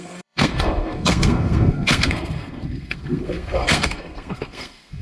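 Shotguns firing at a duck in flight: about five blasts over some three and a half seconds, two of them almost on top of each other.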